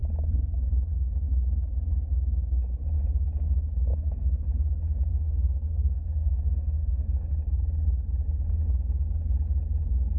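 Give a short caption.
Wakesurf boat's engine running with a steady low rumble, mixed with water wash.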